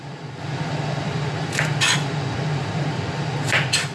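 Kitchen knife chopping through a bunch of yard-long beans onto a plastic cutting board: two pairs of quick cuts, about two seconds apart, over a low steady hum.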